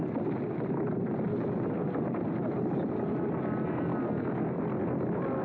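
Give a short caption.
A herd of cattle bellowing and lowing as it stampedes, over a steady din of hooves.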